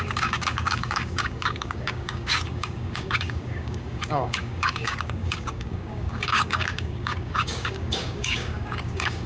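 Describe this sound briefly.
A spoon scraping and clicking against the sides of a small bowl in quick, uneven strokes, stirring a thick sauce into a paste.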